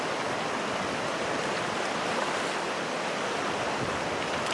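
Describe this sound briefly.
Steady rush of a rocky mountain river flowing over stones, an even, unbroken water noise.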